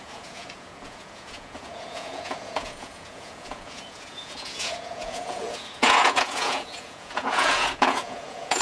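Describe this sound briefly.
Steel lathe chuck parts handled on a rubber-matted tray.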